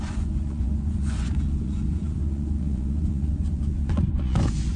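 Car engine idling with a steady low hum, and a couple of light knocks about four seconds in.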